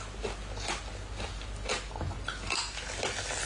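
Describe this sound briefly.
Crunching and chewing of a frozen sheet of passion fruit pulp and seeds.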